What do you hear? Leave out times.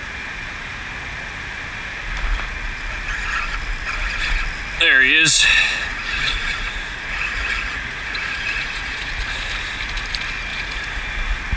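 Steady faint outdoor hum with a thin, steady high tone.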